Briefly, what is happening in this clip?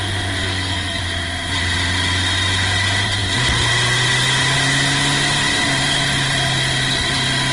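Formula Ford race car's four-cylinder engine heard on board at speed. The note sags and falls under braking.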